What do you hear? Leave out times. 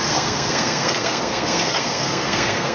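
Fish-cake forming line running: a steady mechanical whir with a few light clicks, and a high hiss that swells several times.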